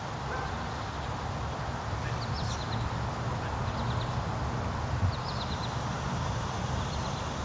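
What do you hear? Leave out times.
Steady outdoor background of low rumble and hiss.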